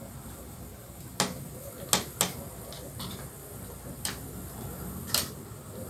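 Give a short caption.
HO scale model train cars rolling past, their wheels clicking over the track joints: about eight sharp clicks at uneven intervals over faint hiss.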